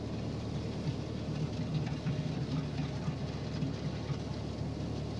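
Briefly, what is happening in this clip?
Ford 8N tractor's four-cylinder flathead engine running steadily on its new replacement carburetor. Over it, the rear box blade scrapes gravel and dirt with a continuous crunching hiss.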